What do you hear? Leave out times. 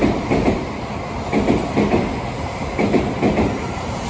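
N700A Shinkansen train pulling out of the station alongside the platform.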